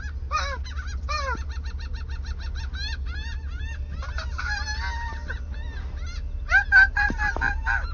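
A flock of laughing gulls calling, many overlapping runs of short, arched notes, loudest about six to seven seconds in.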